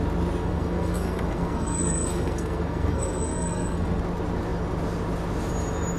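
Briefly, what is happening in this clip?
Scania N230UD double-decker bus's engine running steadily at an even pitch, heard from inside the passenger saloon. A few faint, brief high squeaks sound over it.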